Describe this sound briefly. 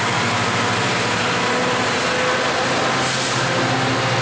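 MARC commuter train's passenger coaches rolling past at a grade crossing: a steady, loud rush of wheels on rail, with thin steady squealing tones from the wheels.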